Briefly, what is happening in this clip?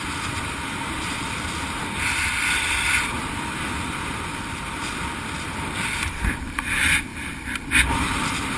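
Steady wind rushing over the microphone of a camera on a flying paraglider, with a couple of brief louder gusts.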